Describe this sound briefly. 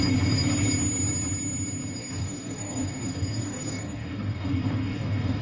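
Automated drilling machine's spindle running while a 2 mm drill bit cuts into a metal cylinder.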